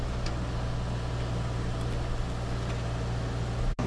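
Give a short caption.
Construction-site machinery engines running steadily at a constant pitch.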